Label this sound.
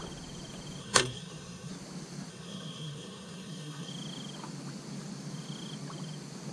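insect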